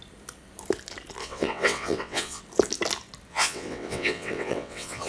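Close-miked mouth sounds of biting and chewing a sauce-covered slice of salmon, a busy run of small wet clicks and crackles.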